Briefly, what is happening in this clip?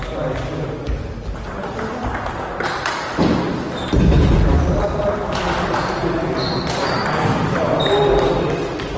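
Table tennis rallies: the celluloid-type ball knocking sharply back and forth off rubber bats and the table top in quick, uneven strokes, with a few louder hits.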